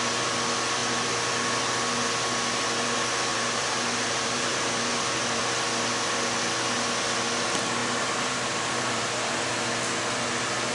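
Steady machine whir and hiss, like a running fan, with a low hum and a faintly pulsing tone underneath, and a small click about seven and a half seconds in.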